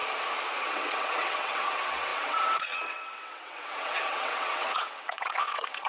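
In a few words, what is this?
glass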